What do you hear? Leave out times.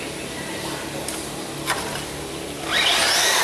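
Thunder Tiger MT4 G3 electric RC monster truck running on the court.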